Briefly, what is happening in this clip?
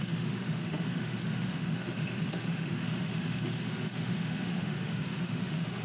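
Sliced white bitter gourd and garlic sizzling steadily in a frying pan while being stir-fried, with faint scraping ticks as the slices are stirred.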